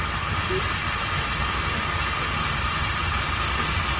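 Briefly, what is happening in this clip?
Water running steadily into a large plastic jug as it fills, a constant rushing hiss with no breaks.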